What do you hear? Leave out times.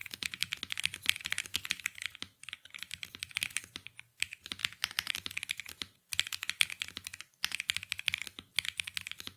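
Fast typing on a LEOBOG K81 mechanical keyboard fitted with stock LEOBOG Ice Crystal linear switches and PBT keycaps, gasket-mounted with a polycarbonate plate and Poron foam dampening. A steady stream of keystrokes with a few brief pauses.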